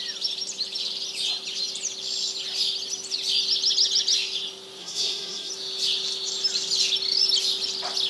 Dawn chorus in Cantanhede, Portugal.